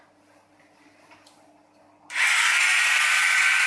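The wheel motors of a self-balancing robot start up about two thirds of the way in with a sudden, loud, steady whirring buzz, driving hard as the robot is brought upright and starts balancing. A few faint handling clicks come before.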